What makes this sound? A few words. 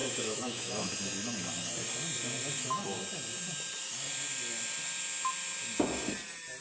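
rotary tool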